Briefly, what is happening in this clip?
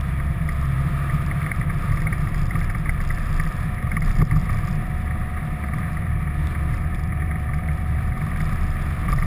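A vehicle's engine running and wind rushing over a camera mounted outside the vehicle while driving.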